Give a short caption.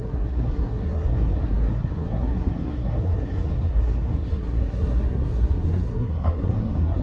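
Calgary C-Train light rail car running, heard from inside the car as a steady low rumble.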